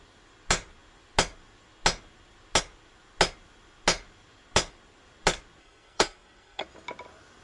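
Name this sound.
hammer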